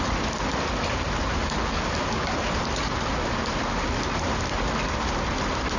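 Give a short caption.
Steady rain falling, an even hiss with scattered faint ticks of individual drops.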